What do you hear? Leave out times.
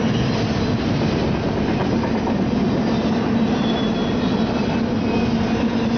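Double-stack intermodal freight train's well cars rolling past close by: a steady rumble and clatter of steel wheels on the rails, with a steady droning tone underneath.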